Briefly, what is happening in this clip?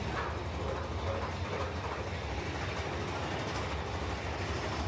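Big Thunder Mountain Railroad mine-train roller coaster running along its track through a rock tunnel, a steady loud rumble with a deep low drone underneath.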